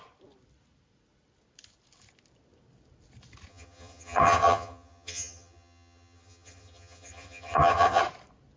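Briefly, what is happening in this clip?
A knife sawing through a cooked pork loin on a bamboo cutting board.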